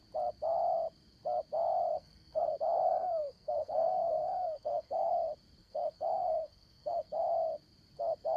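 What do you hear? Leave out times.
Spotted doves cooing.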